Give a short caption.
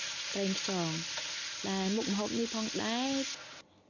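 Chicken offal and water spinach frying in a steel wok, sizzling steadily while a metal spatula stirs and tosses them.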